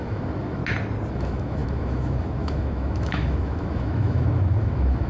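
A blade scraping and chipping at wet slate pencils, heard as two sharp snaps about two and a half seconds apart with a few faint ticks, over a steady low hum.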